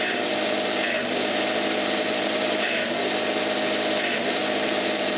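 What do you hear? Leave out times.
Small petrol engine driving a forage chaff-cutter, running steadily while leafy fodder is fed into the blades.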